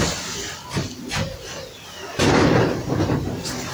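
A few faint knocks in the first half, then about a second of rustling and shuffling from the middle, with no one speaking.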